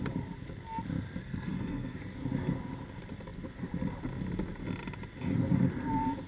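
Motorcycle engine noise, an uneven low rumble, with three short high chirps: one about half a second in and two near the end.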